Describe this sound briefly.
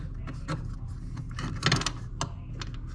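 Metal junction-box cover on a dishwasher's wiring box clicking and scraping as it is worked into place by hand: a run of irregular light metallic clicks and knocks.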